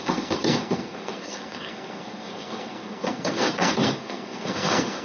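A springer spaniel tearing and worrying a cardboard box: short, sharp rips and crunches of cardboard in the first second and again a few times between about three and four seconds in, with a quieter stretch between.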